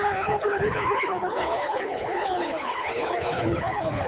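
A crowd of people talking and calling out at once, many voices overlapping with no break.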